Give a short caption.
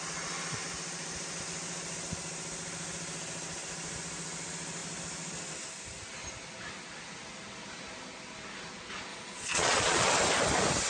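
Plasma cutting torch on a portable CNC gantry cutting steel plate.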